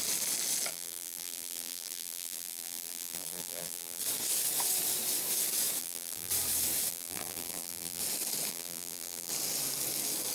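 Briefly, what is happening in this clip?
Julienned green capsicum and sliced onion sautéing in oil in a frying pan, a steady sizzle with a few small clicks.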